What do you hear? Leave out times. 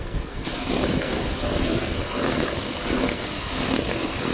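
Electric hand mixer running, its twin beaters whipping butter and icing sugar into buttercream in a bowl.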